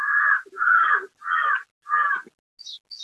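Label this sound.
crow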